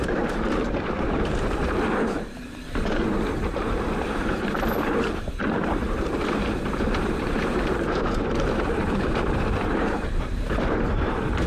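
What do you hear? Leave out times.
Mountain bike riding over a dirt trail: wind buffeting the camera microphone, with the tyres rolling and the bike rattling and knocking over rough ground.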